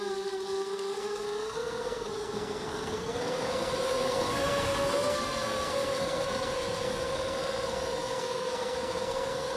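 ZMR250 racing quadcopter's brushless motors and propellers whining, heard from its onboard camera. The pitch dips at first, rises about one and a half and four and a half seconds in, then holds fairly steady.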